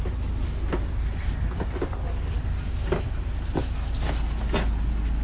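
A steady low engine rumble with irregular knocks and clunks on top, roughly one every half second to a second.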